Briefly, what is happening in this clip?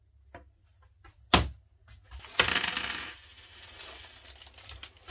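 Objects being set down and handled on a wooden workbench. A pine board and a steel ruler land with sharp knocks and clinks.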